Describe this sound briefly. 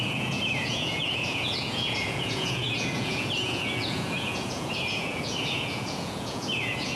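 A dense chorus of small birds chirping and chattering together, many short falling calls overlapping without a break, over a low steady background hiss.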